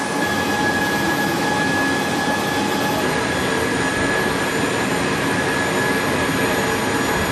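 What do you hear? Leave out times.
Jet aircraft noise.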